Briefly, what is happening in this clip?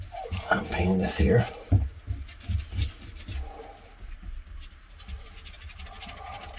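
A paintbrush spreading thinned water-based glue across leather: soft, irregular scratchy brushing strokes.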